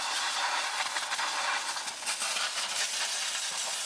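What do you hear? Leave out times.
Compressed-air blow gun hissing as it blows dirt out of the engine bay around the spark plug coils.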